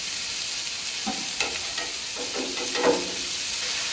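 Pork sausage patties sizzling steadily on a hot steel flat-top griddle, with a few light knocks, the loudest about three seconds in.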